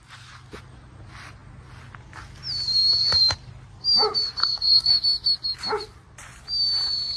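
Harlequin Great Danes playing, one giving two short falling yelps about four and six seconds in. Under and between them runs a high, steady trilling call that starts nearly three seconds in and breaks into a fast stutter; it is the loudest sound.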